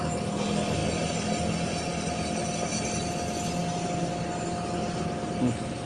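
Steady mechanical hum with a constant thin whine over it, like a motor running.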